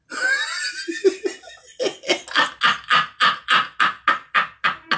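A man laughing hard. After about a second of silence, a breathy wheeze builds into a steady run of laughs, about four a second.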